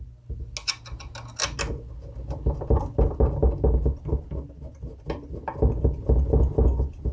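Metal tool parts being handled against an engine case: a few sharp clicks about a second in, then a run of light knocks and rattles as a cam bearing installer plate is positioned and its thumb screws fitted.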